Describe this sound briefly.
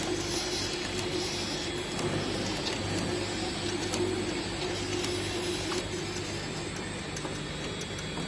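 Bottle filling, capping and labeling machinery running: a steady mechanical hum with frequent light clicks and knocks.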